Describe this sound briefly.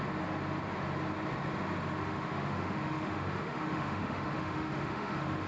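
A motorboat's engine running steadily at cruising speed, a constant drone with a held hum, over the hiss of water rushing along the hull.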